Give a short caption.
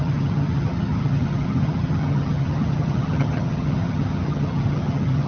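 A steady low mechanical hum.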